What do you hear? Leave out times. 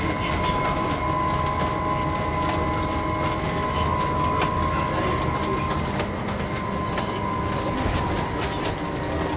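Inside a Scania double-decker bus with a Cummins engine, heard from the upper deck while it drives.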